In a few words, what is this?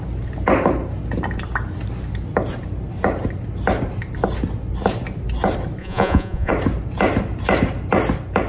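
knife chopping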